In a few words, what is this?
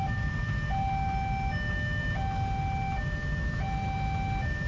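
level crossing alarm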